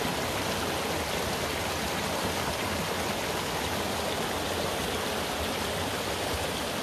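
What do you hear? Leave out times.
Mountain stream flowing: a steady rushing of water.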